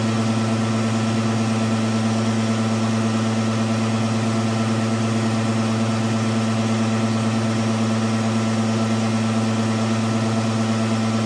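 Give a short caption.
Hematocrit centrifuge rewired with a thyristor and DIAC speed regulator, its motor spinning the capillary-tube rotor at steady speed during a 5-minute blood-spin run. A constant low hum that does not change in pitch or loudness.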